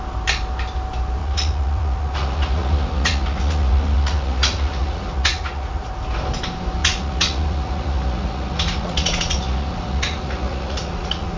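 Torque wrench ratcheting in short, irregular runs of sharp clicks as the exhaust manifold nuts are snugged down to 18 foot-pounds, over a steady low hum.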